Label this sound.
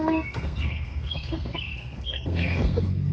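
chicken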